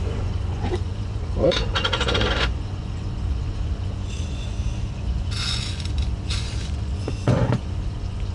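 Fish splashing and slurping at the water surface of an aquaponics fish tank as they take feed, in several short bursts. There is a quick clattering rattle about a second in, and a steady low hum from the circulation pump underneath.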